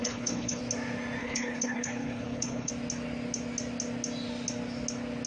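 Samsung Galaxy A30s phone sounding short, high touch-feedback clicks as a finger taps its blacked-out screen, about three to four a second in uneven runs. The clicks show the phone is still alive although its AMOLED display has gone black. A steady low hum runs underneath.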